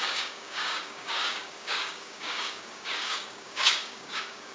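Grooming brush stroking through a Pembroke Welsh corgi's thick coat: short brushing swishes, about two a second, one a little sharper near the end.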